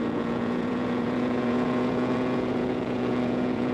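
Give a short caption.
1962 Matchless G50's single-cylinder four-stroke racing engine running hard at speed. The engine note wavers and jumps in pitch several times.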